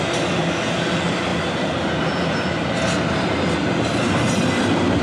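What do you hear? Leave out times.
Double-stack intermodal freight train rolling past close by: a steady loud rumble of wheels on the rails with rhythmic clickety-clack, and a faint high wheel squeal now and then.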